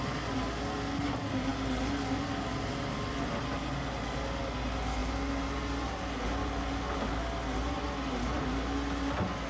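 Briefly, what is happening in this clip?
Doosan DX140W wheeled excavator's diesel engine running steadily while the boom and bucket work, its pitch rising and falling slightly.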